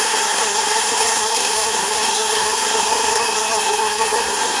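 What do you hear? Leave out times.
STYLECNC STL1530-A wood CNC lathe running, its spinning flap sanding wheel working a turned wooden spindle, with steady machine noise and the hiss of wood being worked.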